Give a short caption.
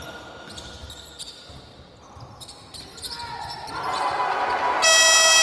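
Live basketball game sound in a large hall.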